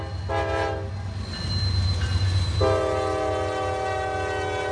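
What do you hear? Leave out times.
Train horn sounding a chord.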